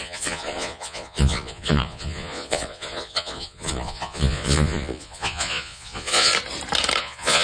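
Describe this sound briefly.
A dog eating a raw meal from a stainless steel bowl: irregular, clustered chewing and crunching bites.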